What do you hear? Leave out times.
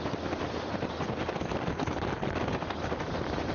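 Wind buffeting the microphone with a dense crackle, over the low steady hum of a Polaris Slingshot's engine as it drives along.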